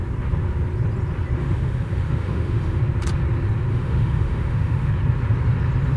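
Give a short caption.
Distant ČSD class 751 diesel locomotive hauling a local freight train, a low rumble that grows slowly louder as it approaches.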